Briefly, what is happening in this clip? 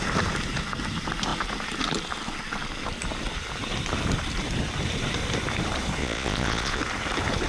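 Mountain bike descending a dirt trail at speed: steady wind buffeting on a helmet-mounted microphone, with the tyres and bike rattling and knocking over the rough ground.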